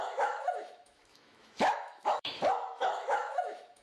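A dog barking and yipping repeatedly in quick succession, loudest about two seconds in.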